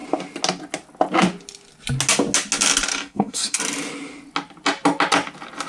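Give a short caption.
T10 Torx screwdriver backing out the small screws that hold an iMac's power supply, a run of small metallic clicks and ticks.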